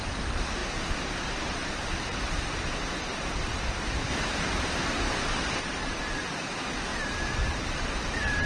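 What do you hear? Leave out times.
Steady rushing of a waterfall and river rapids.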